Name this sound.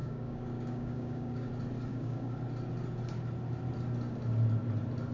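exhaust fan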